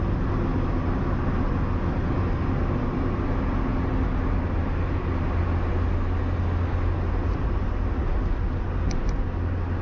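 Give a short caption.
Steady engine and tyre rumble inside the cabin of a car driving along at a constant moderate speed.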